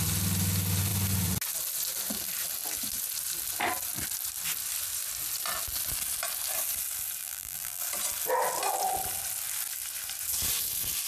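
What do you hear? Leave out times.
Steak, sliced onions and butter sizzling steadily in a steel pan over a charcoal grill.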